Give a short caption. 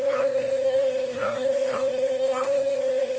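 Fire truck's aerial ladder at work.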